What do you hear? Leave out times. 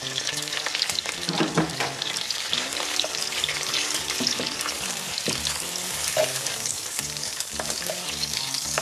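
Bratwursts frying in a pan of hot plant-based cooking fat.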